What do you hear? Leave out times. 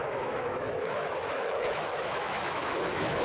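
Dassault Rafale fighter jet flying a display overhead.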